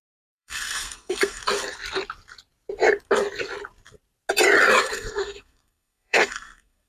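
Metal ladle stirring chicken gravy in a clay pot: wet slopping and scraping in several bursts, the longest about halfway through, and a short sharp one near the end.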